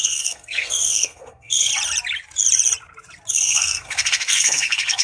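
Budgerigar chicks squawking harshly, over and over, about once a second, as they are handled out of the nest.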